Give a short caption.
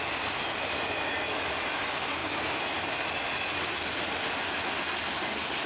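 Freight train of multilevel autorack cars rolling past at a steady speed: steel wheels clattering on the rails, with a faint high wheel squeal at times.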